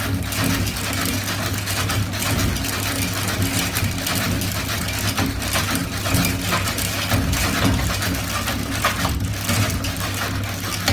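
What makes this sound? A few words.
machine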